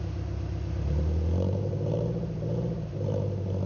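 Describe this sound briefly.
Dune buggy engine running and being blipped, revving up and dropping back several times.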